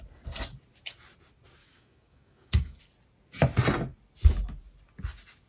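Hands handling a crocheted yarn heart and its yarn tail on a tabletop: soft rustling and rubbing, a sharp click about two and a half seconds in, and a couple of light knocks on the table.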